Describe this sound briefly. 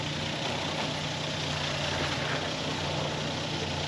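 Short-wheelbase Nissan GQ Patrol 4WD crawling down rock steps in low range, its engine running steadily at low revs, with a few faint clicks.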